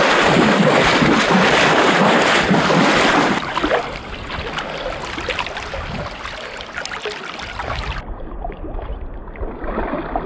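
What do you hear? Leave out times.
Small sea waves lapping and sloshing close to an action camera, with wind buffeting its microphone.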